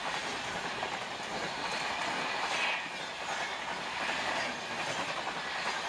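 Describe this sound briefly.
Indian Railways WAP-4 electric locomotive and its LHB coaches passing at speed.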